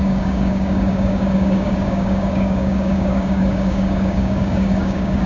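Steady cabin noise of a Boeing 737-800 taxiing, its CFM56-7B engines running at idle, with a strong, constant low hum.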